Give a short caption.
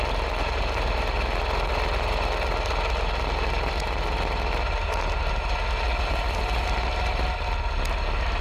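Coleman mini bike's small engine running steadily while the bike is ridden, heard close up from the handlebars, with a heavy low rumble underneath.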